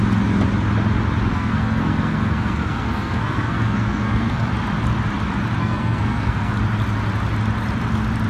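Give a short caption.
Steady road traffic noise.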